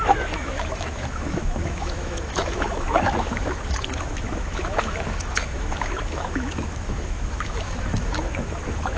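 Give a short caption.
Kayak paddle strokes in calm river water: the blades dipping and pulling with light splashes, drips and small irregular clicks.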